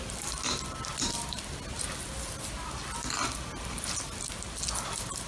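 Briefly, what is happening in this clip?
A metal fork and tongs clicking and scraping against a plate as boiled chicken breast is pulled apart. About eight sharp clicks come at uneven intervals.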